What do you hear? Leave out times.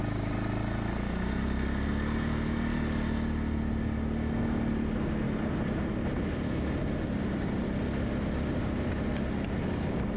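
ATV engine running under throttle while riding.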